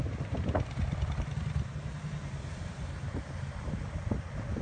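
Touring motorcycle's engine rumbling low and steady as it rolls slowly past, with wind buffeting the microphone.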